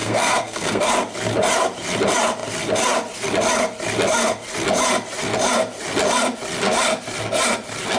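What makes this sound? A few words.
handsaw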